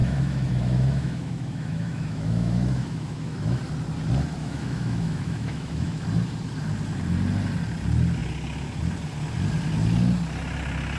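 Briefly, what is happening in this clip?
Land Rover Defender's engine working under load, revving up and down again and again as it crawls through a flooded, muddy track.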